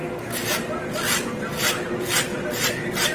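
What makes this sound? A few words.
wire rougher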